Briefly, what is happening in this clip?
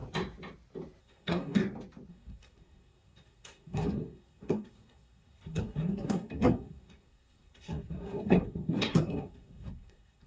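Irregular knocks, clicks and scraping of a handheld shower head's metal fittings being handled and hand-tightened on the shower arm, to stop a small leak at the connection.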